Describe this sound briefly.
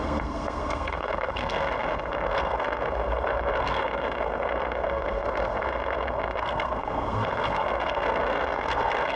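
Oxelo 7 kick scooter's wheels rolling steadily over paving slabs and asphalt, a continuous rumble with occasional light clicks.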